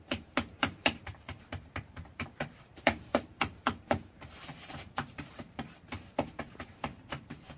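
Hands patting a ball of nixtamal masa flat on a plastic sheet to shape a thick memela: a quick, steady run of slaps, about four a second.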